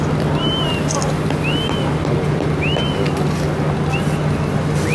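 Steady low hum of outdoor city background. Over it comes a short, high, rising chirp repeated about once a second, and a handful of sharp clicks in the middle.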